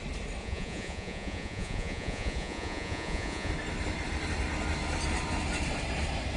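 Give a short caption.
Goods train's covered wagons rolling past, a steady rumble with the wheels clicking over rail joints.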